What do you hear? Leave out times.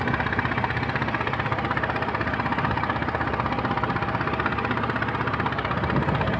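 Engine of a wooden passenger boat running steadily under way, with water rushing and splashing along the hull.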